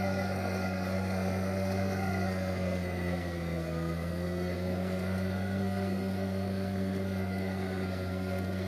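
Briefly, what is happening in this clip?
Yanmar tractor's diesel engine running steadily under load while its rotary tiller churns wet paddy mud.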